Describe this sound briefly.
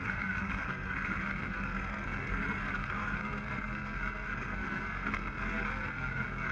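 Snowmobile engine running steadily at cruising speed while the sled travels across snow, heard close up from on the machine.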